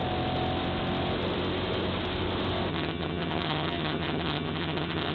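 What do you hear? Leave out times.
Motorcycle engine running steadily under a loud rushing noise of wind and road, recorded from the bike itself while riding.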